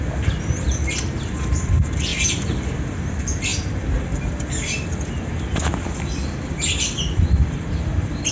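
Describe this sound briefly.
Birds chirping: short, high chirps repeated irregularly over a faint low outdoor rumble.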